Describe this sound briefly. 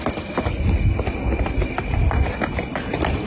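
Several people running on asphalt: quick, uneven footfalls, with a low rumble from the handheld phone being jostled as its holder runs.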